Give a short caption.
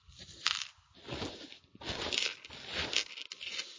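Dry mung beans stirred and scraped around inside a silicone ear model, crunching and rattling close to the microphone.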